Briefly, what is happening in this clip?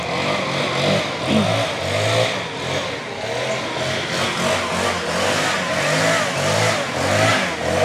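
Gas backpack leaf blower running steadily at high throttle.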